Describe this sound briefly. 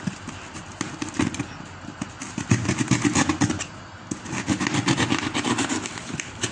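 Utility knife slitting packing tape and plastic stretch wrap on a cardboard box, with a run of small crackles and scrapes.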